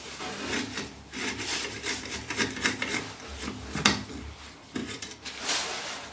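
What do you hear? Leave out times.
A screwdriver turning out the lid screws of a portable site transformer's case, with irregular scraping and rubbing strokes.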